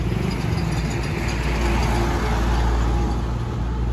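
Street traffic: a motor vehicle's engine running close by, swelling a little around the middle, over a steady low rumble.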